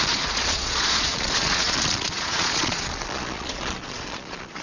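Steady rushing wind noise on the microphone, a little quieter in the second half.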